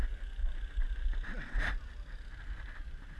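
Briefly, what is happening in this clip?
Rumbling and scuffing from a body-worn action camera as the runner scrambles over mud and crawls under barbed wire.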